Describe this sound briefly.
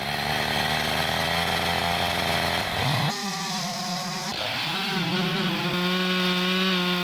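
Husqvarna XP two-stroke chainsaw revving up and cutting a vertical slot down into a red oak stump, its engine pitch steady under load.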